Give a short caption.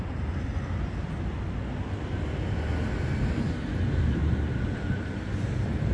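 Steady city road traffic.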